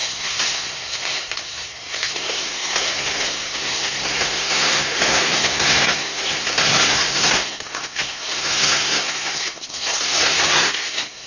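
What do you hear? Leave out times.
Large palm fronds and dry leaf litter rustling and crackling as the fronds are cut and dragged through undergrowth, with many sharp snaps and cracks of stems. The sound comes in stretches with a few short pauses.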